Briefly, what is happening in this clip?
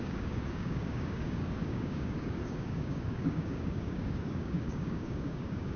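Outdoor winter ambience: a steady low rumble with faint, very short, high-pitched bird chips scattered through it.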